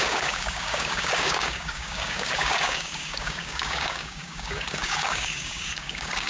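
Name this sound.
river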